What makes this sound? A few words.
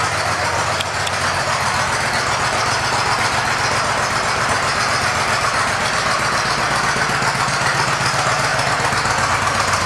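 motorcycle engine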